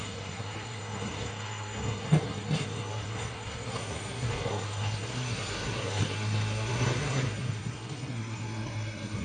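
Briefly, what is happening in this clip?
Refuse truck's diesel engine running steadily, with several sharp thumps and clanks.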